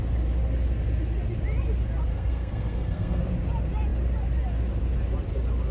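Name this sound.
car horn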